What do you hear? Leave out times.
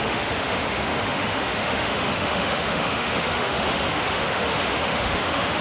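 Small waterfall and fast stream rushing over rocks, a steady loud roar of white water.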